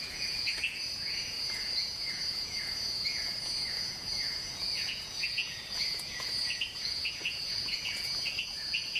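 Tropical forest ambience: a steady high-pitched insect drone, with short falling chirps repeated about every two-thirds of a second beneath it, turning into a quicker run of short chirps after about five seconds.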